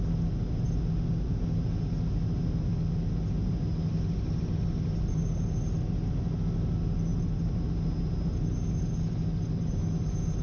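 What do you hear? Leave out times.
Helicopter in flight heard from inside the cabin: a steady, loud rotor and engine drone with a thin high whine that comes and goes.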